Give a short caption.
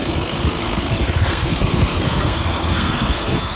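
Bicycle riding along a rough, patched lane.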